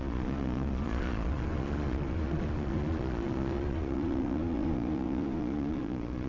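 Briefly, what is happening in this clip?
Motorcycle engine, the rider's Yamaha R250 parallel-twin, running at steady high revs while riding.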